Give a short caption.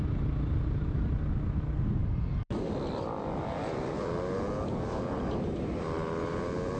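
Motorcycle engine running while riding, over a steady low wind rumble.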